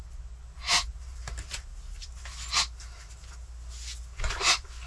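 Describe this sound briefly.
Small metal and plastic RC kit parts clicking and rattling as they are handled, picked from a metal parts tray and set down.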